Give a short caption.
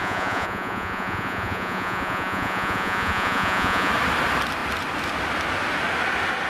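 Passenger train hauled by an EP08 electric locomotive running past on the line, a steady rumble of wheels on the rails that swells as the coaches come close.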